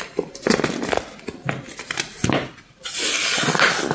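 Paper cash envelopes being handled: faint scattered rustles and light taps, then a longer rustle with two sharp clicks near the end.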